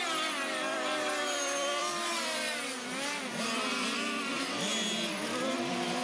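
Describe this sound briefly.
Several 1/5-scale petrol radio-controlled racing cars' small two-stroke engines buzzing at once, their overlapping pitches rising and falling as each car accelerates and backs off.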